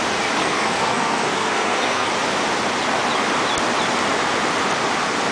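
Ducklings peeping faintly in short high chirps, a run of them about one and a half seconds in and more near the end, over a steady outdoor hiss.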